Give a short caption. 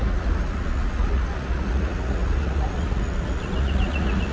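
City street ambience: a steady low rumble of traffic.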